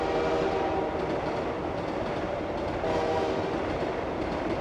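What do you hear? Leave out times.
Passenger train running with a steady rumble.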